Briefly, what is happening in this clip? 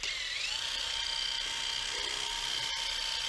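Electric buffing tool whining as it polishes a clear plastic gauge-cluster lens.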